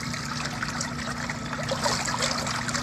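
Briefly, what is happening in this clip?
Twin-tub washing machine's wash tub churning water: the pulsator's motor hums under steady sloshing.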